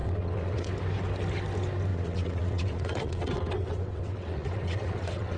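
Fishing boat's engine running steadily with a low hum, with a few sharp knocks and a brief clatter a little past the middle.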